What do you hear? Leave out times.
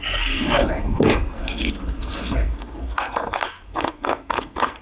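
Paper and greyboard being handled and smoothed by hand on a cutting mat, with rustling and rubbing bursts. Scattered light taps and clicks run through it.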